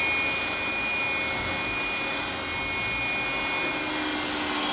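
Okamoto OGM-1236UB universal cylindrical grinder running with its internal (ID) grinding attachment spindle just started: a steady high-pitched whine over an even hiss and hum, which the operator calls nice and quiet. Near the end the whine dips slightly in pitch.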